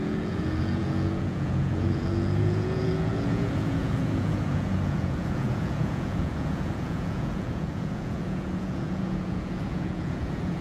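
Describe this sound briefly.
Surf breaking on a beach, heard as a steady wash of noise. A motor vehicle engine runs close by throughout.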